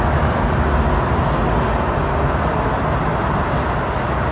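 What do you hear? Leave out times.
Wind blowing across a phone's microphone.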